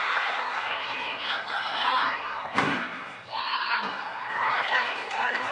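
Several young female voices shouting and cheering in high, drawn-out calls in a reverberant gym hall, with one sharp thud about two and a half seconds in.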